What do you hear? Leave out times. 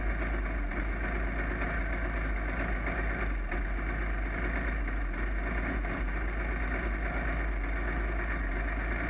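Junior dragster's single-cylinder engine running steadily at the starting line.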